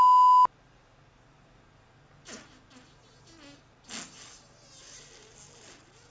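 Steady high-pitched test-card tone, the beep of a 'please stand by' TV test pattern, that cuts off suddenly after about a second. Then only faint small sounds.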